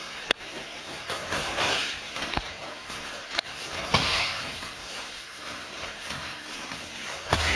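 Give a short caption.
Kickboxing sparring in boxing gloves and shin guards.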